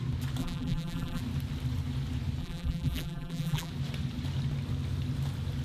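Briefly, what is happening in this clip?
Battered chicken pieces deep-frying in a large vat of bubbling oil, over a loud, steady low machine rumble. Light metal clicks from a wire strainer and kitchen scissors working in the oil come a few times.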